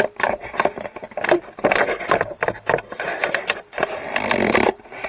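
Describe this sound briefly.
Handling noise on the camera.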